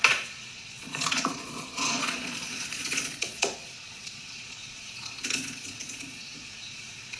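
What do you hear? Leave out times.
Plastic dog-food containers being handled.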